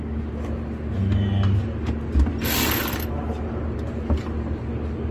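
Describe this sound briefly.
Handling noise from working the wiring harness at the fuse block.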